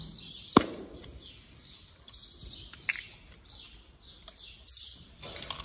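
Birds chirping repeatedly in the background, with a sharp click about half a second in and a smaller one about two and a half seconds in as a plastic pill bottle's cap and seal are worked open.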